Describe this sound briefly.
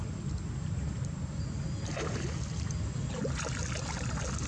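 Water splashing and lapping in several short bursts as a swimming macaque with an infant on its back moves through a pond, over a steady low rumble.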